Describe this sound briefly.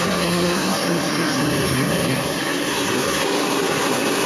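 Upright vacuum cleaner, the Columbus Dixon UZ806C, running with its brush head pushed back and forth over carpet: a steady motor whine with rushing air and the brush on the pile.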